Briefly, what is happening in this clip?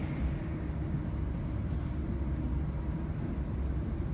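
Cabin noise inside a moving Class 170 Turbostar diesel multiple unit: the steady low rumble of the diesel engine and the wheels running on the track.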